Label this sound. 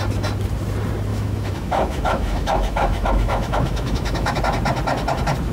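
marker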